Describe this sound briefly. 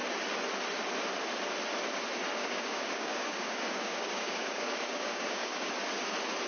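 Municipal solid waste sorting line running: a steady loud hiss of machinery with a faint constant hum in it, unchanging throughout.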